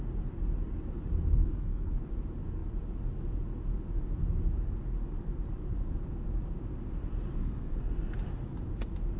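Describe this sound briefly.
Toyota Camry Hybrid on the move: a steady low rumble of road and drivetrain noise.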